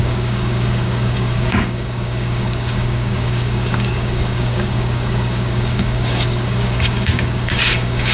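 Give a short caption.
Chef's knife slicing porcini mushrooms on a plastic cutting board.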